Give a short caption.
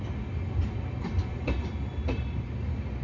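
New LHB passenger coaches rolling past: a steady low rumble broken by sharp clicks of the wheels over rail joints at uneven intervals.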